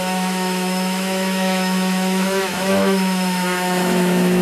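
Random orbital sander running on the gelcoat of a glass-fibre (GRP) composite panel, a steady hum with higher tones over a hiss. Its pitch dips briefly about two and a half seconds in, and it grows a little louder after that.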